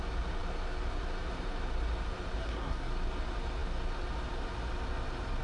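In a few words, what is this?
drone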